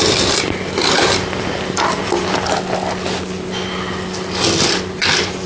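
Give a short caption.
Wet gypsum plaster being scooped out of a rubber mixing bucket and smeared into a drilled hole in the wall: a run of short, irregular scraping and smearing noises.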